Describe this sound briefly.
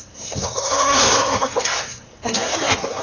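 Hens clucking.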